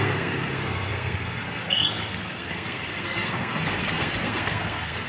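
A motor vehicle's engine running as it goes by, a steady hum with road noise that eases over the first couple of seconds, and a sharp click near the end.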